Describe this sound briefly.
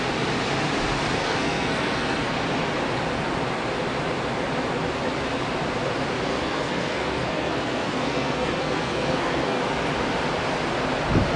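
Ocean surf breaking on a sandy beach, a steady wash of waves.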